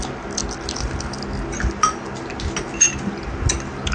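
Scattered small clicks and clinks of eating at a table: metal spoons tapping bowls and duck-egg shell being picked off, with a sharp clink about three seconds in.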